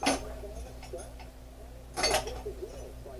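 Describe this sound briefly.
Small metal hardware clinking and rattling as parts are picked through by hand.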